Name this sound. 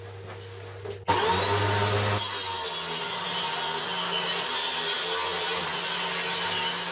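table saw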